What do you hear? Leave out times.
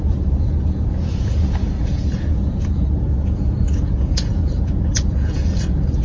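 Steady low rumble of a car idling, heard inside the cabin, with a few faint wet mouth clicks from chewing a mouthful of donut.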